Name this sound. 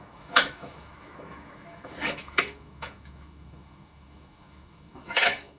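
bench vise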